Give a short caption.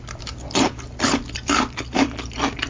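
Close-miked eating of cream carbonara buldak spicy instant noodles.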